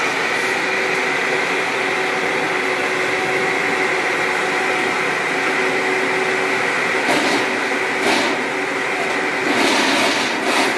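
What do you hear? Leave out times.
A heavy crushing machine runs steadily with a droning, whining hum as the motorcycles are destroyed. Several louder noisy stretches break through.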